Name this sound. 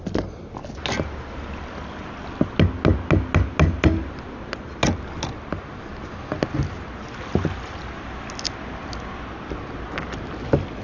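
knife on wood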